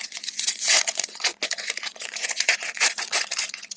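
Plastic trading-card pack wrappers being torn open and crinkled, a dense, irregular crackling.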